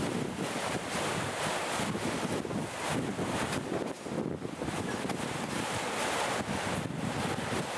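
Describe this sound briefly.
Autorack freight cars rolling past close by: a steady rushing noise of steel wheels on rail that keeps on without a break.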